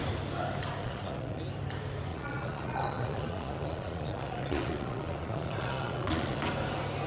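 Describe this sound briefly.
Table tennis balls clicking off tables and paddles in a large, echoing sports hall, in scattered single hits rather than a steady rally, over a constant low hum and bursts of voices.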